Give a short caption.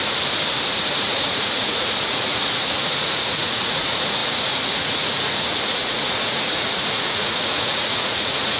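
Waterfall pouring from a 15-metre limestone ledge in a wide stream into a deep pool: a steady, even rush of falling water.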